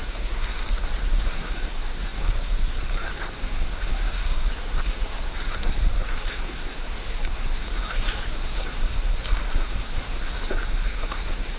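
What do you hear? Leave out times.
River water sloshing and lapping around a camera held at the surface during a swim: irregular small splashes and drips over a steady low rumble.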